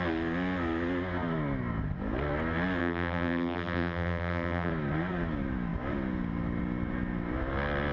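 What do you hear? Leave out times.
Honda CRF250 four-stroke single-cylinder motocross bike ridden hard, heard close up from the rider's helmet camera.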